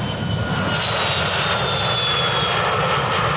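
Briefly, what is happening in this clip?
Jet airliner landing.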